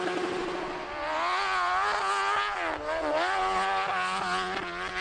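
Dirt bike engine revving hard, its pitch climbing and falling with the throttle, and an abrupt change in the sound near the end.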